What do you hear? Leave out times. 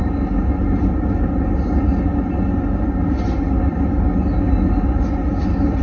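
Car engine idling steadily, a low hum heard from inside the cabin, with a few faint clicks.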